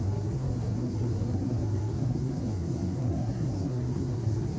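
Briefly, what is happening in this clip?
Cabin noise of an Avro RJ85's four turbofan engines at takeoff power, heard from a window seat beside the wing, as the jet rolls down the runway, lifts off and climbs.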